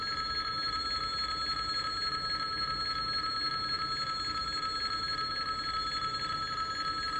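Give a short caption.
Electric warning bell of a Russian level crossing ringing continuously with a rapid, steady ring while the barriers are down: the signal that a train is approaching.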